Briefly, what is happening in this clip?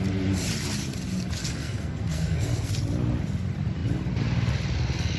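Dirt bike engines running and revving across the track, their pitch repeatedly rising and falling.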